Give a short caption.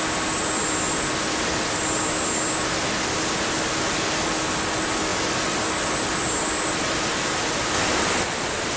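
Ritewing Zephyr III flying wing in flight, heard from its onboard camera: a steady rush of wind with the electric pusher motor's high whine wavering up and down with throttle.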